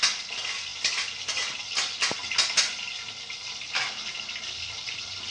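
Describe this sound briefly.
Spices frying in oil in a pan, a steady sizzling hiss.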